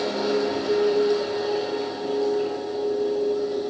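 A steady held tone over a constant hiss and murmur from a large seated audience.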